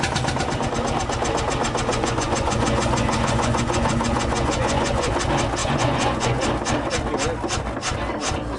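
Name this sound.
engine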